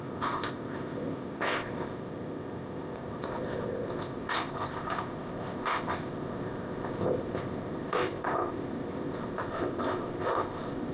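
Scattered light clicks and taps of headset spacers and a stem being slid and pressed onto a mountain bike fork's steerer tube, with the sharpest click a little past the middle.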